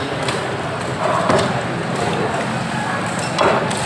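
Busy market background of voices and clatter, with short knocks of a filleting knife against a wooden cutting block: one about one and a half seconds in and a sharper one near the end.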